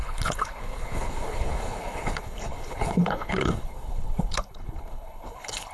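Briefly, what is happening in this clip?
Underwater water noise picked up through a camera housing: gurgling and rushing with scattered sharp clicks and knocks and a low hum.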